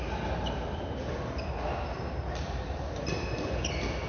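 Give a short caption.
Badminton rally in a large sports hall: a string of sharp racket hits on the shuttlecock.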